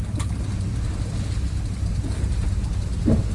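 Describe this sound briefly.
Steady low rumble of a charter fishing boat's engine, with a few faint clicks over it.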